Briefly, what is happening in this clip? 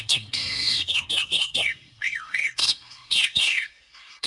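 Asian pied starling (jalak suren) singing continuously and vigorously: a dense, varied run of clear whistles, sliding notes, rattling chatter and squawks with hardly a pause.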